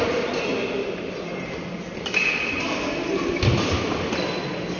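Badminton rally in a large hall: rackets strike the shuttlecock with sharp clicks, a few times, with short high squeaks of shoes on the court between hits.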